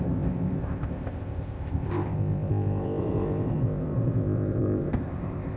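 Car engine and road rumble heard from inside the cabin while driving. About halfway through, the engine pitch rises as the car accelerates onto the road.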